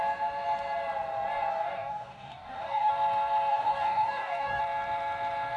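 Multi-chime steam locomotive whistle sounding a long blast, breaking off briefly about two seconds in, then sounding again and holding steady.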